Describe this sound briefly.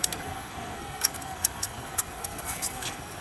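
Irregular light clicks and ticks from hands working around the copper refrigerant lines and the TXV's capillary tube and sensing bulb, over a steady background hum.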